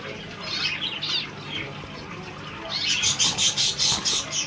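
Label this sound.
canary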